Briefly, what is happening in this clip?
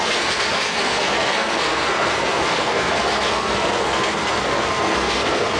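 R160B subway train running at speed, heard from between two cars: a loud, steady rush of steel wheels on rail with clickety-clack over the rail joints.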